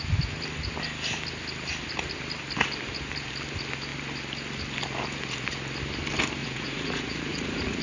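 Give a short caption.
Insects buzzing steadily at a high pitch.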